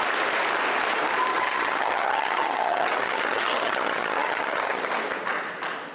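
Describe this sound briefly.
Audience applauding in a hall.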